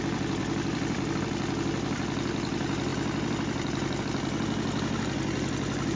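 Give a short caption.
Harley-Davidson Dyna's air-cooled V-twin idling steadily through a Vance & Hines aftermarket exhaust, a low, even engine note with no revs.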